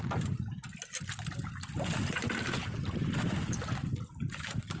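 Sea water lapping and splashing against the hull of a small outrigger fishing boat, with a steady low rumble of wind on the microphone.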